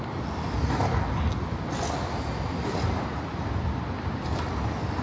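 City street ambience: a steady low rumble of distant traffic, with a few light clicks or taps.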